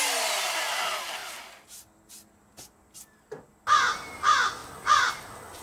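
Electric belt sander winding down after being switched off, its pitch falling over about two seconds. Then, about three and a half seconds in, a bird gives three loud harsh calls about half a second apart.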